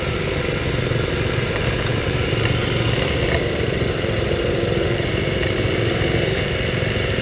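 Small motorcycle engine running steadily while riding at a constant speed, heard from a camera mounted on the bike.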